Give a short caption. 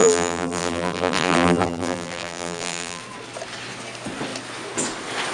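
Vintage 1970s hydraulic elevator.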